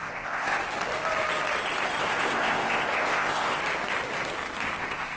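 Applause from an audience, starting suddenly just after the start and running steadily as a dense clapping wash.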